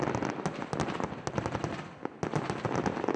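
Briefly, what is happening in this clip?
Aerial fireworks shells bursting in a rapid barrage, many reports crackling and booming almost continuously.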